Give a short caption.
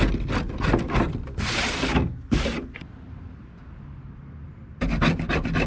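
A hand blade scraping along the rusted, rotted bottom edge of a steel-faced door in quick repeated strokes.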